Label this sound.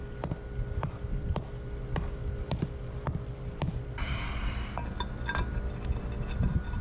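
mallet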